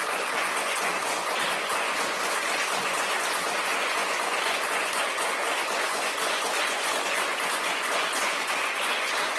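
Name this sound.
applause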